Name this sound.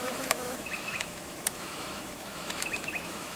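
bird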